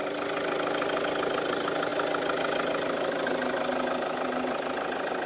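Chevrolet Captiva's VCDi 16-valve diesel engine idling steadily, heard close up with the bonnet open.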